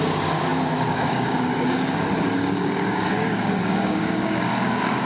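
A pack of hobby stock race cars running together around an oval track, their engines blending into one continuous sound with pitches that waver as the cars move around the turn.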